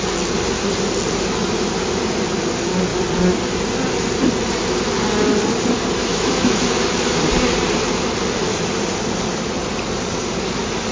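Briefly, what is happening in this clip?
Honeybees buzzing steadily in large numbers around an opened hive while the colony is being moved into new hive boxes.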